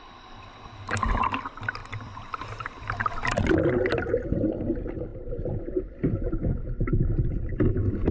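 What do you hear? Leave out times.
River water splashing and sloshing.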